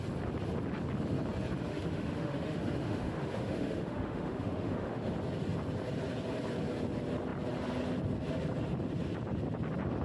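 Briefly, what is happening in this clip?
Black Hawk helicopter's rotors and turbine engines running loud as it takes off and flies overhead.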